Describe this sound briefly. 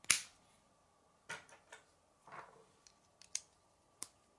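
K'nex plastic rods snapping into a connector and pieces clicking as they are handled.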